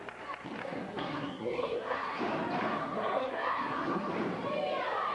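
Basketball thudding on a gym's hardwood floor during a game, with indistinct shouting from players and spectators that grows louder about one and a half seconds in, echoing in the gym.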